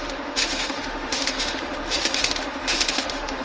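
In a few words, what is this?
typewriter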